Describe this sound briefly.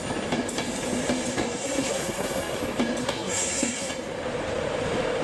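An LNER InterCity 225 train, Mark 4 coaches with a Class 91 electric locomotive at the rear, rolling past with a steady clatter of wheels over rail joints.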